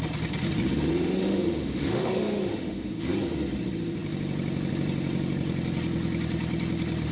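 Honda CB750 Four's 750cc inline-four engine given a few quick throttle blips, each rising and falling in pitch, then settling to a steady idle about three seconds in.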